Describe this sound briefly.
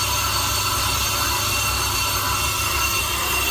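Ammco brake lathe turning a brake disc while its cutting bits skim the disc faces: a steady high-pitched metallic whine over the low hum of the lathe.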